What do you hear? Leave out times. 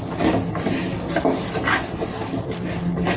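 Metal spoon scraping and clinking against an aluminium pot as it stirs spices, poppy seeds and small onions being roasted for a masala. The strokes are irregular.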